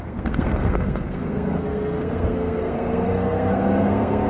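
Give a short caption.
Ford Mustang convertible's engine accelerating hard, heard from the open cabin over steady wind and road noise.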